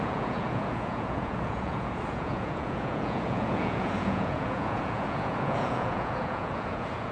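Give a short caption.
Street traffic.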